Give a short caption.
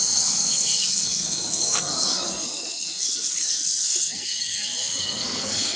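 Gas welding torch hissing steadily while its flame works filler rod into an aluminium pipe joint.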